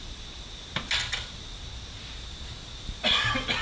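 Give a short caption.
A few short metallic clinks and knocks from hand tools and parts being handled at a car's stripped front wheel hub.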